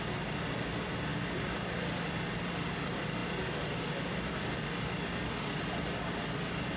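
Wiped-film short path distillation system running: a steady, even rushing noise with a low hum and a thin high whine.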